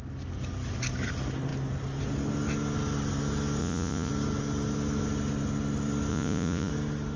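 Snowmobile engine towing a passenger sled over snow: it picks up about two seconds in, then runs at a steady pitch, with wind and track noise under it.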